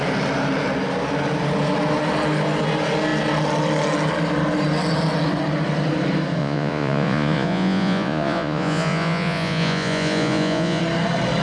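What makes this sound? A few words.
race car engine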